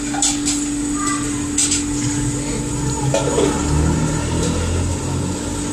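Metal spoon stirring a pot of watery curry, clinking sharply against the pot a few times, over a steady hum.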